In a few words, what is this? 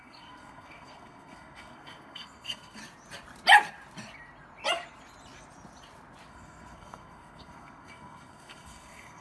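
dog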